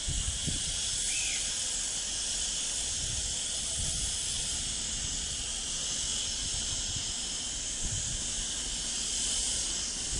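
Steady high whooshing hiss over a low rumble from an electric double-deck push-pull train, with a Traxx locomotive pushing, standing at the platform about to depart. The hiss drops away at the very end.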